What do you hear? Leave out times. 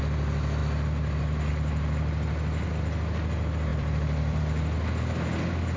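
BMP infantry fighting vehicle's diesel engine running loudly under way, heard from on top of the hull, with the rumble and rattle of the tracked vehicle moving over rough ground.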